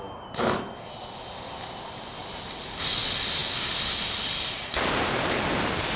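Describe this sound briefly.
Small experimental rocket motor firing on a static test stand.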